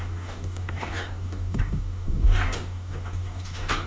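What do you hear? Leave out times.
Scattered mouse clicks and key presses on a computer, a few short clicks and knocks over a steady low electrical hum.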